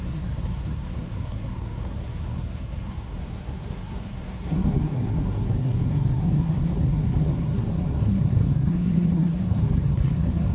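A motor vehicle's engine running steadily with a low hum, getting louder about four seconds in and louder again near the end.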